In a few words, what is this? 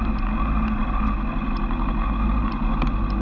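motorcycle engine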